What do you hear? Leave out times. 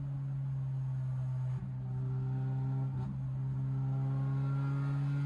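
Honda Civic EG's four-cylinder engine pulling through the gears, heard from inside the cabin.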